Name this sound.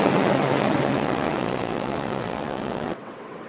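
traffic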